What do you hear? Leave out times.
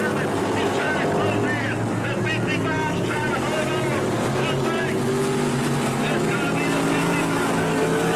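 Super Street dirt-track race car engines running around the oval, their pitch rising and falling as the cars accelerate and pass.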